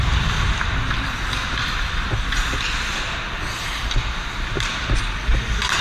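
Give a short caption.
Ice skate blades scraping and carving on rink ice.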